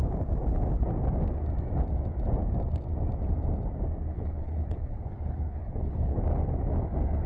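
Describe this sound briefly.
Steady wind and road rumble picked up by a camera riding on a moving bicycle, with many small knocks and rattles from bumps in the path.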